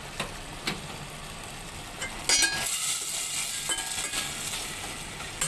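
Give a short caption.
Beef pieces sizzling as they fry in dark soy sauce in a stainless steel pot, with a metal ladle scraping and clinking against the pot as they are stirred. The ladle knocks come at intervals.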